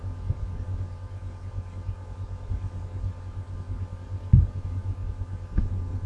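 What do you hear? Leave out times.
Steady low hum with about eight scattered soft knocks and thumps.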